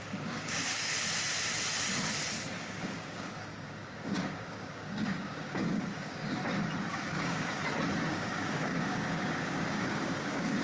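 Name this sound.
freight train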